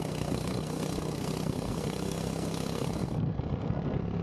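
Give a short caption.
Go-kart's small engine running steadily, its pitch holding nearly level throughout.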